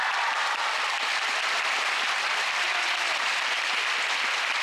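A crowd clapping steadily, a dense and even applause.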